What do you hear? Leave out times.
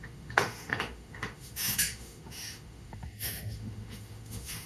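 A French bulldog puppy making a scattered series of short, breathy sounds as it snaps at a cat's swinging tail.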